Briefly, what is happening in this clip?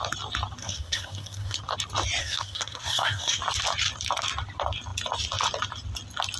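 Several domestic rabbits chewing cut grass close up: a quick, irregular run of small crunching clicks.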